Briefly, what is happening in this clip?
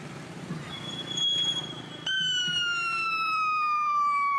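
Police motorcycle siren.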